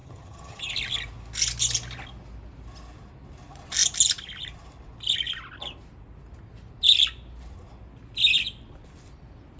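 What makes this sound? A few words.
budgerigar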